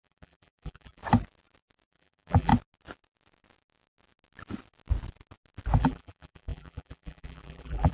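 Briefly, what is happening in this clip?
Scattered small clicks of a computer mouse and keyboard, with six louder short rustles and thumps close to the microphone.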